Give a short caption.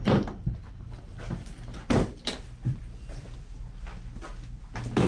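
Latches of a large hard plastic equipment case snapping open and the lid being lifted.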